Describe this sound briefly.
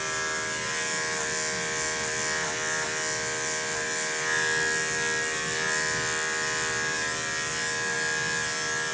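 Electric dog-grooming clippers running with a steady hum while trimming a Scottish terrier's coat.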